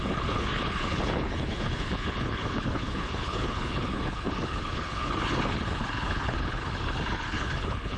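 Motorcycle engine running as the bike rides along a bumpy dirt trail, its pitch climbing slightly about halfway through as the revs rise.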